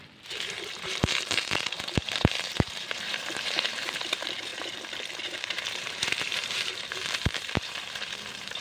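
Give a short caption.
An egg sizzling in hot oil in a steel wok.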